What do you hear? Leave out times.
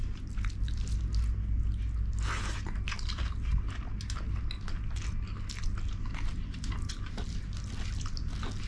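Close-up chewing and mouth sounds of people eating fish curry and rice: irregular wet clicks, smacks and bites over a low steady hum.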